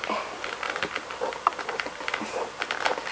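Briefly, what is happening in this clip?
Scattered light clicks and rustles of plastic toy parts and cardboard packaging being handled and pulled apart.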